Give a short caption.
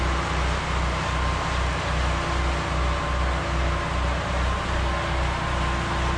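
Pressure washer running steadily.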